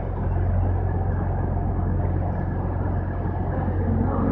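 Steady low hum of a train standing at the platform, under a constant rumble of station noise in the train shed.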